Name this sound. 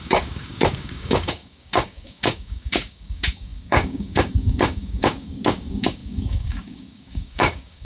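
knife chopping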